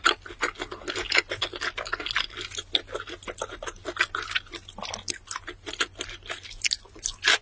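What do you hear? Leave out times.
A person chewing food: a dense run of small, quick mouth clicks and crackles.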